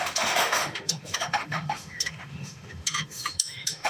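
Metal tools clinking and knocking against a car's front steering knuckle and wheel hub: an irregular run of sharp clicks, with a short scraping rasp in the first second.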